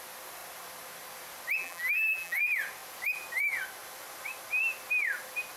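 Cockatiel whistling a tune: about one and a half seconds in, a run of short whistled notes that each rise and fall, a brief pause, then a second phrase of similar notes.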